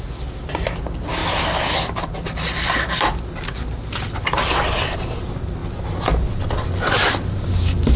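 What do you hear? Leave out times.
Rigid cardboard box and its paper-covered contents being handled: card and paper rubbing, sliding and rustling, with a few sharp taps and knocks.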